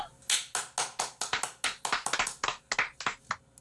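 Hand clapping: a few people clapping unevenly for about three seconds, stopping shortly before the end.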